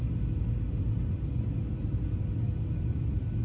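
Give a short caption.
Jet airliner cabin noise at a window seat beside the wing engine: a steady low roar of the jet engine and airflow, with a faint steady whine above it.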